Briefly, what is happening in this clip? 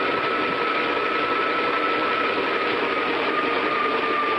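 Steady whirring of a bicycle being ridden.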